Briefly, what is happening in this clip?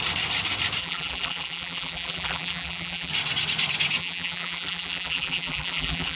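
Friction-fire hand drill: a garden dill spindle tip spun back and forth between the palms, grinding into a balsam fir hearth board in rapid, even strokes with a dry, scratchy rubbing.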